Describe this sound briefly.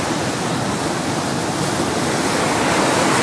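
Ocean surf breaking on a sandy beach.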